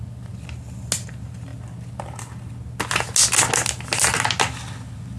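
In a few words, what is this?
chip bag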